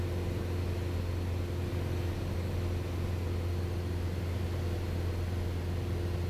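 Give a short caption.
Piper PA-28 Archer's four-cylinder Lycoming engine and propeller droning steadily at cruise power, heard inside the cabin as a low, even hum.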